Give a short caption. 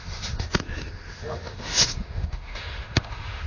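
Wind rumbling on a body-worn action camera's microphone.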